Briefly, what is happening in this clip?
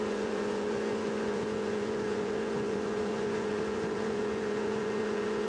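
Motorboat engine running at a steady pitch under load while towing a water skier, heard from aboard the boat.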